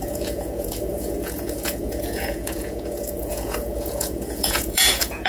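Metal spoon stirring grated raw potato and flour in a glass bowl, with a soft, irregular scraping through the mixture and one sharp click about four and a half seconds in.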